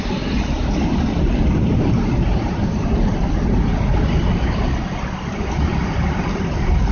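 Thunder rumbling low and rolling, rising and falling in strength, over the hiss of heavy rain.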